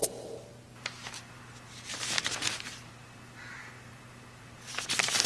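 Sheets of paper rustling as a stack of exam papers is picked up and leafed through: a quick crackle at the start, another about two seconds in, and a third near the end.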